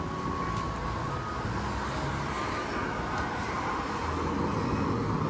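Road traffic going by: a steady mix of engine and tyre noise from passing vehicles, swelling slightly in the middle.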